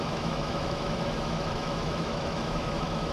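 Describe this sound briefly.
Steady flight-deck noise of a Boeing 737-400 taxiing with its CFM56 engines at idle: an even hum carrying several steady tones, with a few faint clicks.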